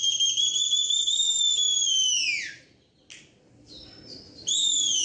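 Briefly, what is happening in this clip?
Loud, shrill human whistling to a flock of flying pigeons: three long whistles, each rising, wavering and sliding down.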